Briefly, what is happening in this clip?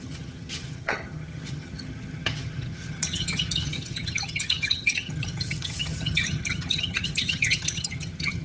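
Glass and ceramic items clinking and tapping as they are set down on a table.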